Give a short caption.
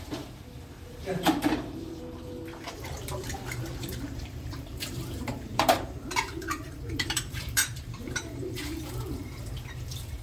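Irregular knocks and clinks of hard objects being handled, in clusters, over a steady low background noise.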